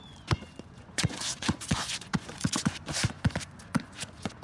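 Basketball dribbled on an outdoor concrete court: a run of sharp bounces, about two to three a second, with footsteps and shoe scuffs on the concrete between them.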